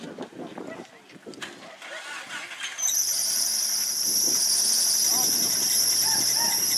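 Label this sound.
squeal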